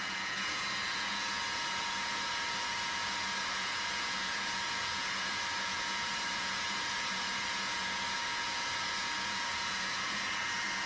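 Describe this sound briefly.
An 18.5 kW Tesla-type disc sand pump (five discs, 20 mm gaps) and its electric motor running at a constant load while pumping sand slurry. The noise is loud and steady, with a steady high whine over it.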